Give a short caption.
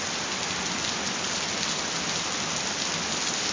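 Steady rain: an even hiss, brightest in the high range, with a few sharper drop ticks now and then.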